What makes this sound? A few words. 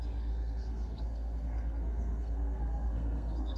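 diesel locomotive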